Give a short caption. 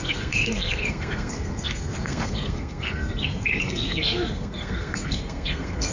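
Small birds chirping faintly in the trees, short scattered calls coming one after another.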